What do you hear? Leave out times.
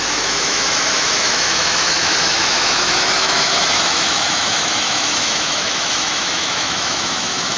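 City street traffic: steady road noise from passing vehicles.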